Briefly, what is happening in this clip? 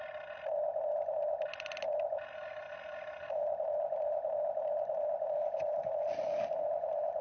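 Electric motors of a HuiNa remote-control toy excavator whining steadily as the boom and bucket move, the pitch changing briefly as different functions are worked.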